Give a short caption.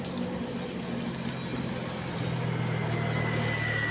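A motor scooter approaching and passing on the road.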